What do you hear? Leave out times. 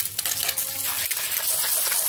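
Water gushing and splashing onto a soapy shag rug as it is rinsed.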